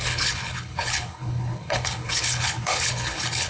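Plastic spoon stirring and scraping thick glue slime against a clear plastic tub, the slime being activated with laundry gel, with two sharp clicks about a second apart.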